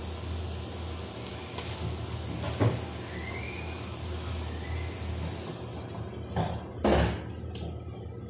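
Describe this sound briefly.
Kitchen clatter.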